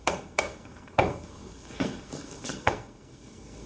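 Chalk on a blackboard: a run of sharp taps and short scrapes as the chalk writes and draws strokes, the loudest tap about a second in, going quiet after about three seconds.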